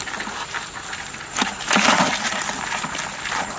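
Scattered faint knocks and one sharp click about one and a half seconds in, from a hand grabbing crabs in a shallow pool of muddy water.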